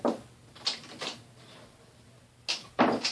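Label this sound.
knocks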